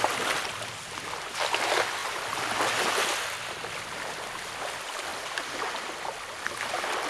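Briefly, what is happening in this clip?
Water splashing and sloshing in several swells, as a small cast net is thrown and hauled in through shallow creek water.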